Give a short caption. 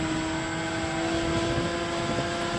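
Electric motor and propeller of a Bix3 RC trainer plane running at a steady pitch, a steady whine. It is heard from a camera mounted on the plane, with wind rushing over the microphone.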